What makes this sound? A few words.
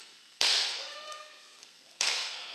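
catcher's mitt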